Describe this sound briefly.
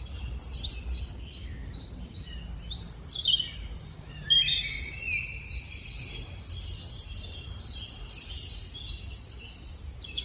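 Several songbirds singing over one another, a busy mix of short chirps, trills and whistles, over a faint steady low rumble.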